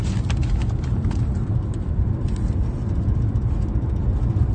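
Steady low rumble of a car cabin, with a few faint clicks over it.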